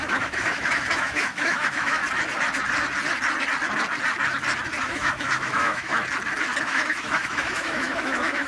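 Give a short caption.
A large flock of mallards and white domestic ducks quacking all at once in a dense, unbroken chorus as they crowd in to be fed.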